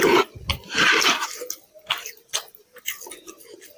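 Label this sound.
chewing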